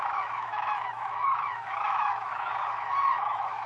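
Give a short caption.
A large flock of sandhill cranes calling, with many birds' calls overlapping into a continuous chorus.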